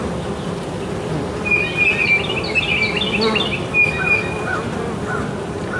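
Honey bees from an opened hive humming steadily, while a bird sings a run of short chirps and whistles from about two seconds in to about four and a half seconds.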